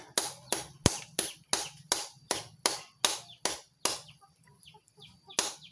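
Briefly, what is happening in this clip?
Rapid chopping: a machete hacking through the leafy twig ends of a homemade brushwood broom laid on a wooden log, trimming them to an even length.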